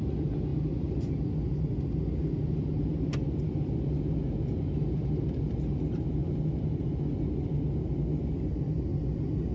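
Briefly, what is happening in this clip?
Steady loud cabin rumble of a jet airliner descending to land: engine and airflow noise heard from inside the cabin, deep and even, with a steady low hum.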